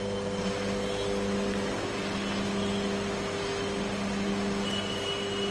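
LG microwave oven running with a steady low hum, just started on a two-minute heating cycle to steam-sterilise baby bottles. A short keypad beep sounds at the very start.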